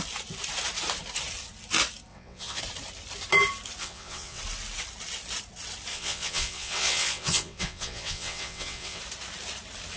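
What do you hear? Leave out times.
Clear plastic wrap crinkling and rustling as hands fold it around a lump of dough.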